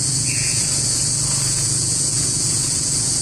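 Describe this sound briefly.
Steady, high-pitched chorus of forest insects droning without a break.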